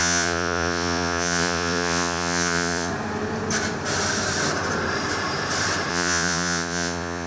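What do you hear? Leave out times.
Automatic duck-down filling machine running with a steady blower noise.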